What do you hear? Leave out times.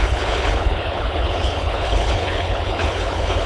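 Freight train passing through a station: wagon wheels rumbling and clicking over the rails.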